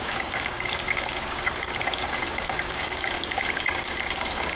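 Paint reducer poured from a metal quart can into a plastic paint-mixing cup: a thin stream of liquid with many small, irregular gurgles and drips.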